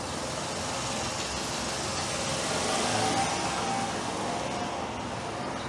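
A car passing on the road: steady engine and tyre noise that swells to a peak about three seconds in and eases off slightly afterwards.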